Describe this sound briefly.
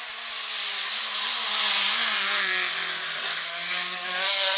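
Rally cars at racing speed through a tarmac hairpin, engines revving hard through gear changes, the pitch climbing and dropping again and again.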